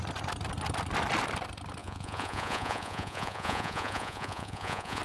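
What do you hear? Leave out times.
Motorcycle running at road speed, its engine a steady low hum under the rush of wind and road noise.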